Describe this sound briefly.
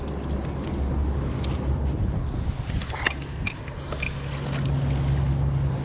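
Boat motor humming steadily under gusty wind on the microphone.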